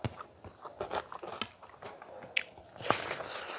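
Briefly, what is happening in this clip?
Close-miked mouth sounds of eating.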